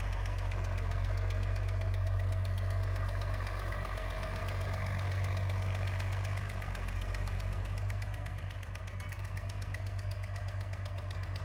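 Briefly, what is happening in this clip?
International Harvester 560 six-cylinder diesel tractor engine running as the tractor is driven slowly.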